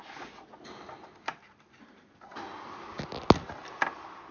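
Plastic motorcycle fairing and its wiring being handled: light rustling and scraping with scattered clicks, a sharp one about a third of the way in and a few stronger ones near the end.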